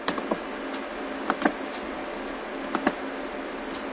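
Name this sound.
computer mouse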